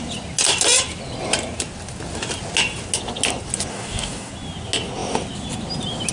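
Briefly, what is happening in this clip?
Pliers clicking and scraping on metal as wire fence ties are wrapped and twisted around a chain-link fence's steel top rail and mesh: irregular light metallic clinks, a few sharper than the rest.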